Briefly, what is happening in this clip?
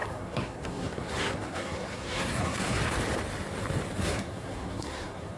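Close-up eating sounds of ripe mango: soft wet chewing and sucking at the flesh, with scattered small mouth clicks and smacks.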